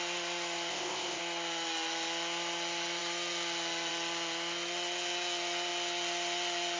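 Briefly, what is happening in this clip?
Stihl MS 661 91 cc two-stroke chainsaw on a chainsaw mill, idling roughly.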